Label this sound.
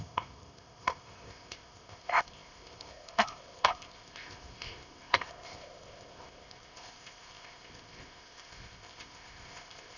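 spoon and saucepan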